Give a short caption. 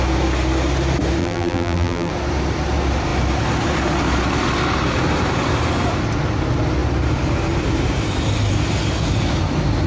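Steady rumble of motor-vehicle engines running.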